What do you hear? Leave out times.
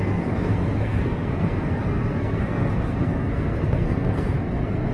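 Steady low rumbling background noise with a hum at the bottom end, even throughout with no distinct events.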